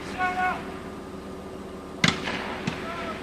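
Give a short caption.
Rifle fire on a shooting range: a dozen or so sharp shots at irregular intervals, some close together, over a steady low hum.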